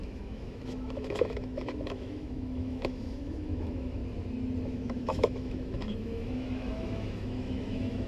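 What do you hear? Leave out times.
A steady low mechanical hum, with scattered short knocks and clicks over it.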